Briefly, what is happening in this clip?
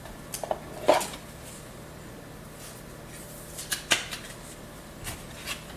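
Trading cards and clear plastic card holders being handled: a few short, soft clicks and rustles scattered over a faint steady hum.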